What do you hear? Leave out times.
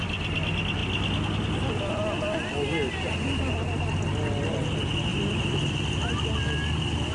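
Heavy trucks' diesel engines running steadily as the trucks pull slowly away, with a steady, wavering high-pitched tone over them and voices in the crowd.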